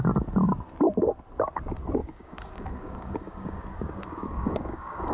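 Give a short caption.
Muffled underwater sound picked up by a submerged camera.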